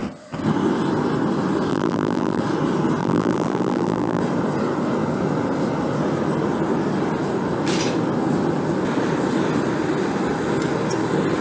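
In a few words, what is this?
forge fire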